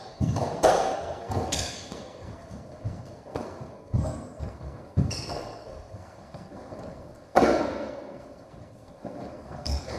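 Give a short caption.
A squash rally.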